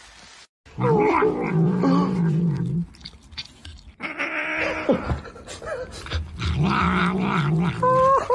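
A cat growling in low, drawn-out grumbles while eating a banana, starting about half a second in, with a higher wavering call near the end.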